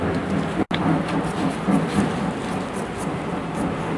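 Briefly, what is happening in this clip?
A small knife cutting through a green mango held over a steel plate, the cuts heard only as faint scattered clicks.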